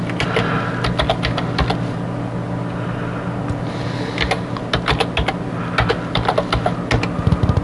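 Typing on a computer keyboard: two flurries of key clicks with a short pause between them, as a terminal command is typed.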